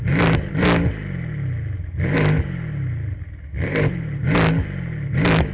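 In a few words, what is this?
car exhaust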